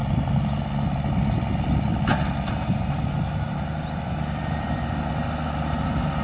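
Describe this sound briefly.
Ford TW25's six-cylinder turbo diesel running through a straight-pipe exhaust while the tractor turns with a four-furrow plough.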